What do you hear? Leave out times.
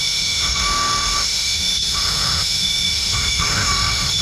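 Zip-line trolley's pulley wheels running fast along the steel cable with a steady high whine, over heavy wind rush on the microphone.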